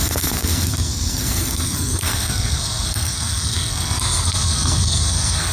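Outdoor ambience at a pond: a faint steady high drone of insects over a low steady rumble, with a few light clicks.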